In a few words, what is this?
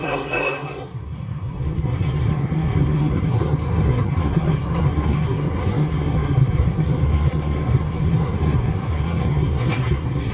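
locomotive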